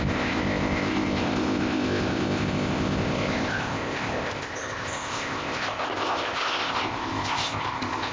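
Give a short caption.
Side-loader garbage truck running.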